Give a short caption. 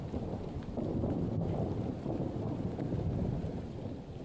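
Thunderstorm.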